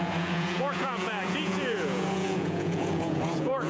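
Engines of several sport compact race cars running together at racing speed on a dirt oval, a loud steady drone of overlapping engine tones. A voice talks over it.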